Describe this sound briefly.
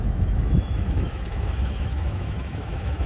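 Low, steady rumble of a vehicle on the move.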